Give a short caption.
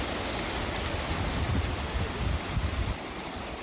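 Shallow rocky river rushing over stones in riffles, a steady loud rush of water. A few low thumps come near the two-thirds mark, and the tone of the rush changes abruptly soon after.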